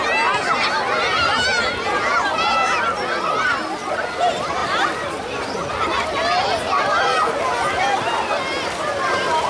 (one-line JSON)
{"title": "Poznan, at Rusalka Lake - activity at the pier", "date": "2014-07-06 12:30:00", "description": "beach and pier swarmed with sunbathers on a hot Sunday noon. children immensely enjoying the time at the lake jumping into it, swimming, splashing.", "latitude": "52.43", "longitude": "16.88", "altitude": "70", "timezone": "Europe/Warsaw"}